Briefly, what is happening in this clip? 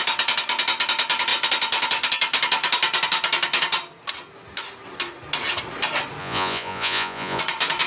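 Rapid metal-on-metal clatter of a flat steel blade chopping noodles and vegetables on a flat iron griddle, a fast continuous rattle of strikes.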